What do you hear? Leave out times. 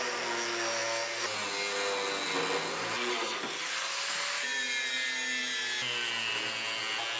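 Handheld angle grinder running against the steel tube frame and floor pan of a vintage Rupp DartKart, its pitch wavering as it loads up against the metal, grinding out rust pits and rough old welds.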